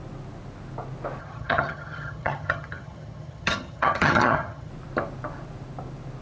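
A large kitchen knife cutting through a rolled lavash wrap and knocking on the plate beneath, a short cluster of sharp cracks and scrapes about halfway through. Before it, light rustles and taps as the wrap is handled on the plate, over a steady low hum.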